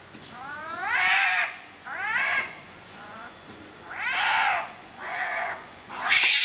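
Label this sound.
cat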